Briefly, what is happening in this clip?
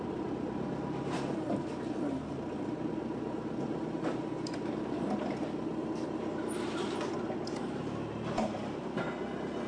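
Machinery running steadily with a constant hum, broken by a few sharp clinks and knocks.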